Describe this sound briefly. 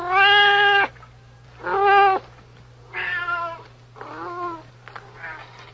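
Cat meowing repeatedly.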